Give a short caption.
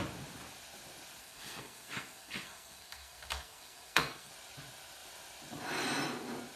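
Kitchen handling sounds: a few sharp knocks and clatters of utensils and cookware over faint frying.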